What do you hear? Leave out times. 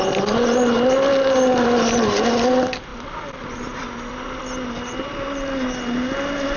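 Electric motor and geartrain whine of a 1/10-scale RC rock crawler, its pitch rising and dipping with the throttle as it crawls.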